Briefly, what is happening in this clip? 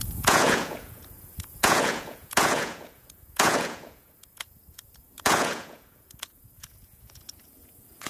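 Five shots from a Chiappa Rhino .38/.357 revolver fired at an irregular pace, each a sharp crack with a short echoing tail.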